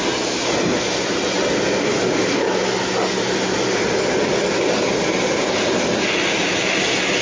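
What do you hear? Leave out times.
A single sharp knock.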